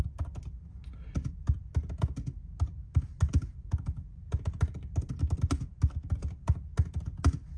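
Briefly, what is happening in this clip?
Typing on a MacBook Pro laptop keyboard: quick, irregular key clicks with a few short pauses.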